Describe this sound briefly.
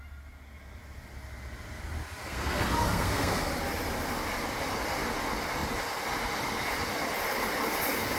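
Class 66 diesel freight locomotive.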